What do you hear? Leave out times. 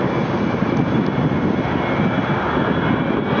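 Boeing 777-300ER's twin GE90 turbofan engines on final approach to land.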